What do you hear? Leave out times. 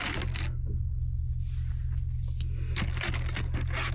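A few short clicks and light clinks of small hard objects being handled close to the microphone.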